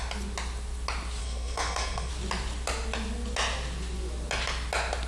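Chalk writing on a chalkboard: a string of irregular sharp taps as each stroke of the characters is struck onto the board.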